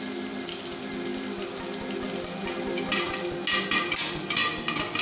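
Corn kernels sizzling in hot butter and oil in a pressure-cooker pan on high flame; from about three seconds in the kernels start popping, sharp pops under a glass lid, a few a second.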